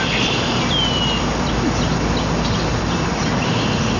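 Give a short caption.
Ducklings peeping in scattered short high calls over a steady outdoor noise.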